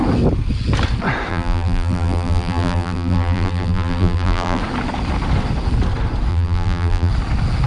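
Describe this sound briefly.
Wind rumbling on the camera microphone over tyre noise from a mountain bike rolling fast down a dry, dusty dirt trail, with a few light knocks from the bike over bumps.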